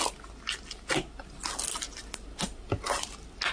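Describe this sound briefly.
Hands kneading and squeezing a large mass of glossy, glitter-filled slime, giving irregular sticky clicks and wet pops, with a few louder snaps.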